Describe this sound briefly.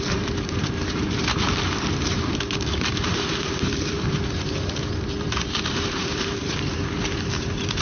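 Dry, gritty cement clods crumbled between the fingers: a continuous gritty rasp of powder and grit spilling down, dotted with many small sharp crackles as the lumps break apart.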